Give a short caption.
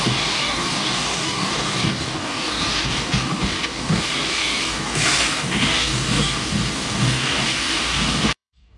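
Vacuum cleaner running steadily as its hose wand sucks dirt and debris off a tractor cab floor, with short rattles and knocks as debris goes up the hose and the nozzle bumps the metal.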